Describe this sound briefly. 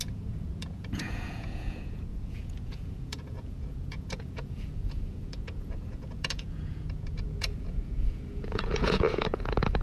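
Scattered light clicks and clinks of a motorcycle radiator guard and its mounting hardware being handled and fitted by hand.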